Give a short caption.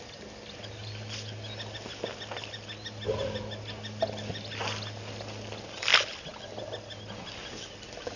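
Birds calling.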